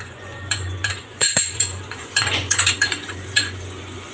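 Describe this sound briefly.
Metal spoon clinking and scraping against a glass bowl as cornflour is tipped out of it into a steel mixing bowl: a few sharp clinks.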